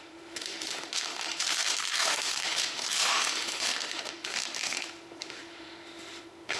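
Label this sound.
card pack wrapper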